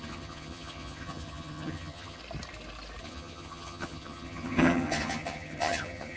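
Water pouring steadily from a bamboo spout, with a few louder knocks about five seconds in.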